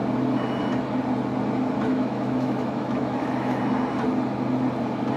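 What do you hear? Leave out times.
HP 7550A pen plotter running a demo plot: a steady electric hum and whine from its motors, with a few faint clicks as the pen carriage works.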